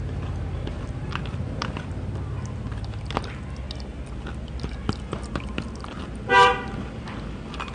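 A steady low rumble with scattered light clicks. About six seconds in comes one short horn toot, the loudest sound.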